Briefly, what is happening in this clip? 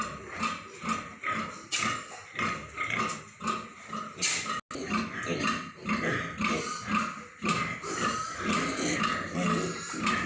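Domestic pigs, sows and piglets, making a dense, continuous run of short overlapping grunts and calls.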